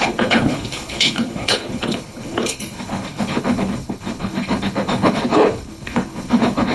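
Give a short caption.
Jeweler's saw cutting through a small metal piece on a wooden bench pin, with quick back-and-forth strokes.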